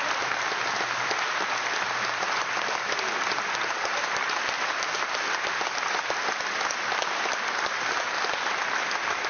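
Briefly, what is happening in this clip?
Audience applauding steadily in a large church after a wind band's final piece.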